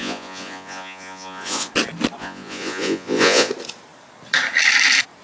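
Close-up eating sounds: crisp bites and chewing of a yogurt-topped biscuit, in short irregular crackly bursts, with a louder rasping noise shortly before the end.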